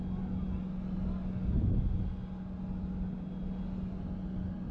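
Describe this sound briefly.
Wind buffeting a GoPro's microphone during a parasail flight, rough and gusting, louder in bursts a few times, over a steady droning hum from the tow boat's engine below.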